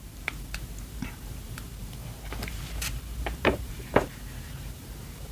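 Large paper cross-stitch chart being handled and bent, giving scattered faint crinkles and clicks, two slightly louder ones around four seconds in, over a faint steady hum.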